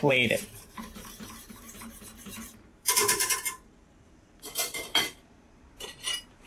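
Wire whisk stirring sauce in a stainless steel saucepan, the metal wires clicking and scraping against the pot. About two and a half seconds in comes a short loud rattle of rapid clinks, with a few shorter clusters of clinks after it.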